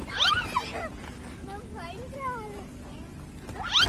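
Girls squealing and shrieking in play, with high rising squeals about half a second in and again just before the end, and shorter vocal sounds between, over a steady low hum.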